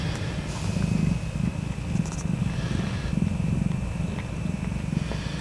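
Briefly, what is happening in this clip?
Mother cat purring steadily as her newborn kittens nurse.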